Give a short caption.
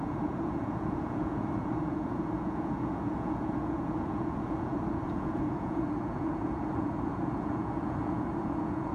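Steady cabin noise of a Boeing 767-300ER in flight, heard from a window seat: turbofan engine noise and rushing air blend into one even drone with a low hum in it.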